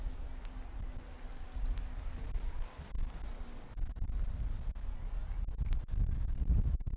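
Wind buffeting a handheld camera's microphone: a loud, steady low rumble that grows heavier in the second half, with faint voices behind it.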